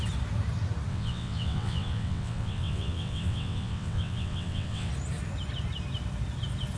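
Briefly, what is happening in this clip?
Outdoor ambience: short high chirps from a small animal repeat in quick runs throughout, over a steady low rumble.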